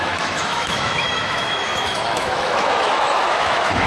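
A futsal ball striking and bouncing on a hard indoor court, a few sharp knocks over steady crowd noise in an arena; the crowd swells louder over the last second.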